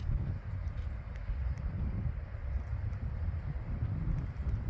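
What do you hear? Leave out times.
Wind buffeting the microphone, a low rumble that rises and falls.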